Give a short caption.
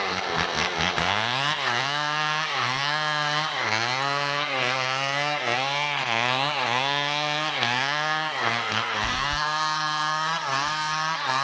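Gasoline chainsaw cutting through a log at full throttle.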